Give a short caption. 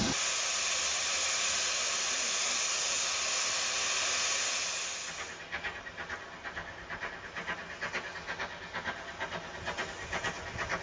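Steam locomotive hissing loudly as it stands, stopping suddenly at a cut.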